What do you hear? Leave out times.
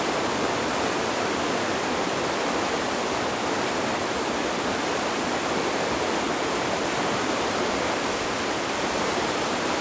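Grade 4 whitewater rapid on an alpine river: water rushing and churning over boulders in a steady, unbroken wash of noise.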